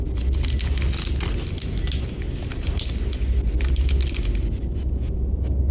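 Shiny plastic candy wrappers crinkling in quick, irregular crackles as a hand sorts through a pile of wrapped apple candies and picks some up.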